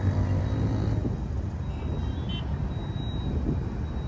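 Motorcycle running along a road, with a steady low wind rumble on the microphone.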